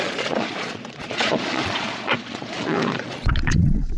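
Cobia being shoved into an insulated fish bag packed with bagged ice: irregular rustling, sliding and crunching of fish, ice and bag. A low rumble of handling on the microphone comes in near the end.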